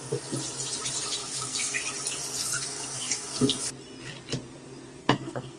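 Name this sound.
water tap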